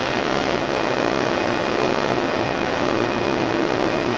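Steady, loud mechanical running noise from a large Blanchard rotary surface grinder, an even rush with a faint low hum underneath.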